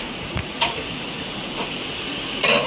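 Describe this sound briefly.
Metal clinks, taps and knocks of an adjustable wrench and fittings as braided steel water-heater hoses are tightened onto chrome angle valves.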